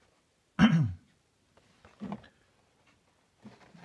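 A man clearing his throat once, sharply, about a second in, followed by a softer, shorter vocal sound a second later.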